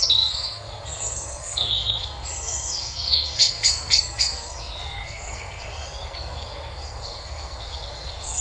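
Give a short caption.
Songbirds chirping and singing in short bursts, with a few rapid rattling trills.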